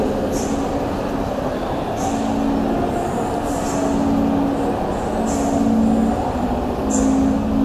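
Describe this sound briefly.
Steady background hum of a large indoor shopping mall, echoing off hard floors, with faint distant voices and occasional light ticks.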